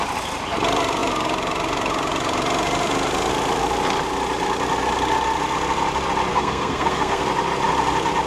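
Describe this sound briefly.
Go-kart's small engine heard up close from on board, its pitch rising and falling again and again as the kart accelerates out of corners and backs off into them, with a few sharp knocks along the way.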